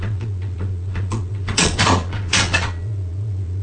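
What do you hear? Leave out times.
A steady low hum with faint, scattered ticks.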